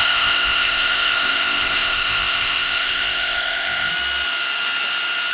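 Aegon AHD 201 rotary hammer drill running at steady speed with a high whine as a wood-boring bit cuts a hole into a wooden beam.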